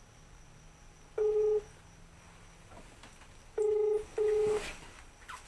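Ringback tone from a smartphone on an outgoing call, heard through its speaker: a single steady beep, then a double beep about two seconds later. A sharp click comes right at the end.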